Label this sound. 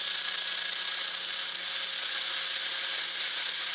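angle grinder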